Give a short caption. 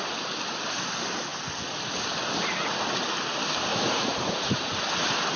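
Small waves breaking and washing steadily on a beach.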